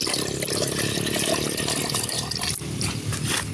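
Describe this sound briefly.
Liquid poured from a plastic jerrycan into a plastic measuring jug, splashing and gurgling as the jug fills, with some scraping and clatter of the plastic containers.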